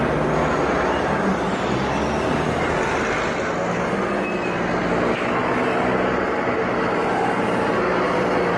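A river boat's engine running steadily, with a low hum under a dense wash of churning water.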